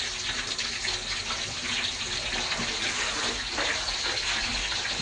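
Fish deep-frying in hot oil in a wok: a steady sizzle with light crackling.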